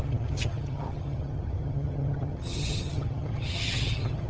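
Jeep Wrangler engine running at a low-speed crawl, heard as a steady low drone inside the cab that grows a little louder about three seconds in. Two short breathy puffs come about a second apart midway through.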